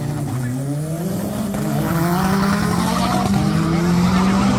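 Drag racing car's engine revving, its pitch climbing steadily over several seconds and getting gradually louder.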